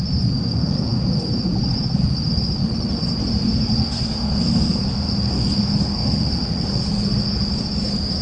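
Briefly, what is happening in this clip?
An insect chorus trilling in one unbroken high-pitched drone, over a low, steady rumble.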